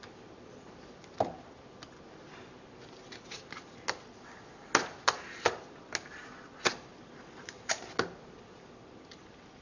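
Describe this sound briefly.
Irregular sharp clicks and taps from plastic film and small tools being handled on a glass-topped desk.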